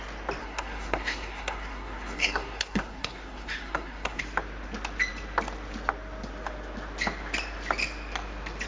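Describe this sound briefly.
Long table tennis rally: the celluloid ball clicking sharply off the rubber bats and the table again and again, with short high squeaks of shoes on the court floor between shots.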